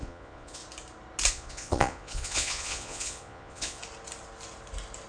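Foil wrapper of a 2022 Panini Rookies and Stars football card pack crinkling and tearing as it is ripped open by hand, in a few short bursts that are busiest from about one and a half to three seconds in.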